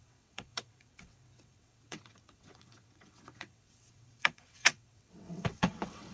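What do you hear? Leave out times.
Small plastic mini ink-pad cubes clicking and clattering as they are sorted through, picked up and set down on the desk: many quick, irregular taps and clicks, a few of them sharper knocks.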